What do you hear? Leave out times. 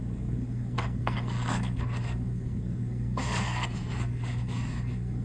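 Light clicks and two short scraping rustles as disposable wooden chopsticks and a foam oden cup are handled and a piece of simmered daikon is lifted from the broth, over a steady low hum.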